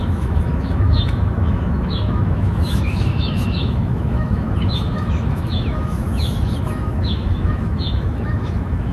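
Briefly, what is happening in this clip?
A small songbird chirping repeatedly.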